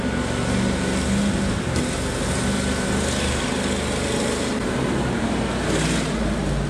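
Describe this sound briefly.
Heavy multi-axle off-road truck's engine running hard as it crawls over sand mounds, its pitch rising and falling as it revs.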